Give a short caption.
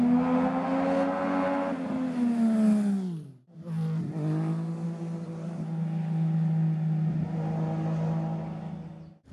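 Motorcycles riding past one after another, five in turn, each engine's note dropping in pitch as it goes by. The sound breaks off sharply between passes.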